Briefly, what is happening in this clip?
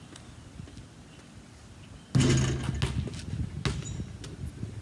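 A basketball bouncing on pavement.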